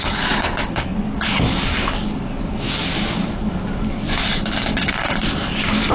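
Paper pages of a book being handled and turned: soft paper rubbing and sliding with a few light ticks, then a quick fluttering riffle near the end as a page is flipped over.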